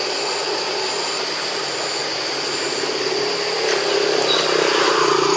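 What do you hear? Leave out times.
Steady high-pitched drone of insects, with scattered faint clicks.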